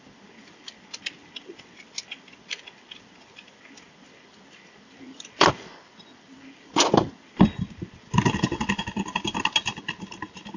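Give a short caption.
Small metal objects being handled on a hard surface: scattered sharp clicks and knocks with bursts of light clinking and rattling, separated by quiet pauses.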